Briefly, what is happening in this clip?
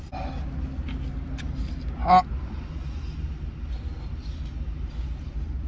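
Steady low rumble of a parked car's idling engine, heard from inside the cabin.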